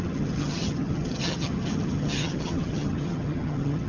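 Strong wind buffeting the microphone: a steady low rumble, with a few brief hisses about half a second, a second and a half and two and a half seconds in.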